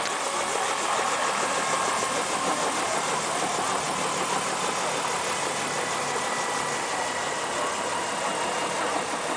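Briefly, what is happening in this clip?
Light two-bladed piston helicopter running on the ground, engine and main rotor turning at idle.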